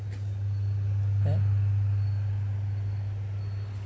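Steady low electrical hum at an even pitch, with one short spoken word about one and a half seconds in.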